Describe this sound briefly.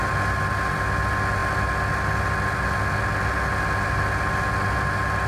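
Steady blower noise of a laminar flow cabinet running, a constant hum with a thin whine.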